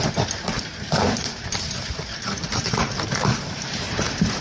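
Cardboard box being opened by hand: packing tape slit with a key and the flaps pulled open, making a string of scrapes, crinkles and knocks. The loudest knock comes about a second in, with two more near the three-second mark.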